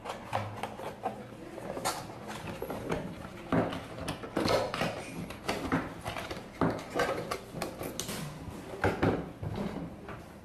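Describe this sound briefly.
Handling noise from a slim external DVD writer: its plastic case and USB cable being turned over and moved in the hands, giving irregular clicks and knocks.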